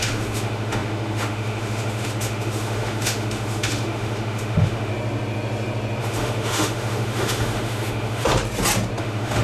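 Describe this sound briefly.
A steady low electrical hum with scattered knocks and clunks of things being handled and set down.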